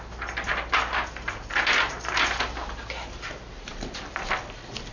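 Sheets of paper rustling in short, irregular handfuls as they are handed out.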